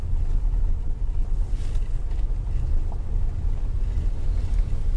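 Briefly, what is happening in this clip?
Low, uneven rumble of road noise inside a car's cabin as it drives along a gravel track, the tyres crunching over the loose surface.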